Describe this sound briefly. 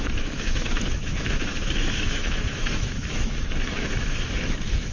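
Mountain bike ridden over dirt and gravel trail, heard from a helmet camera: steady wind rush over the microphone mixed with tyre noise on the ground, with occasional knocks and rattles from the bike.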